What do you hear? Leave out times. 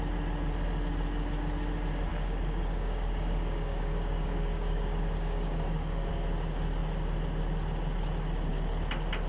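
Wheel loader's heavy diesel engine running steadily as it works a marble block onto a flatbed trailer.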